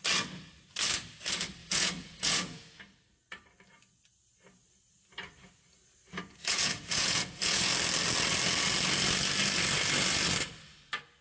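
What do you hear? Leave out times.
Cordless electric impact wrench hammering nuts down onto a bracket's bolts, first in short pulses.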